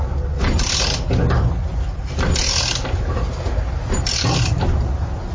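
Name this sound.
ratchet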